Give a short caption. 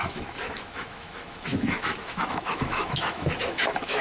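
A young Rottweiler and a beagle play-fighting.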